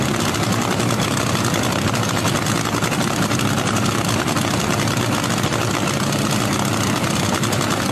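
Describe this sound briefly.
Top Fuel dragster's supercharged nitromethane-burning V8 running at a steady idle, a loud, unchanging drone with no revving.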